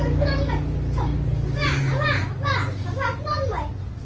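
A young child's high-pitched voice talking and babbling in short phrases, over a steady low hum that fades partway through.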